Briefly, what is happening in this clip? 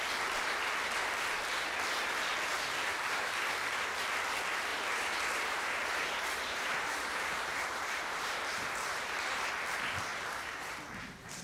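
Large audience applauding.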